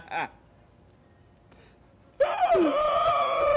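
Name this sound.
laughter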